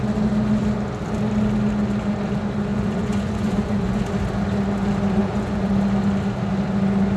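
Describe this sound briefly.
A moving road vehicle's engine and tyre noise heard from inside the cabin.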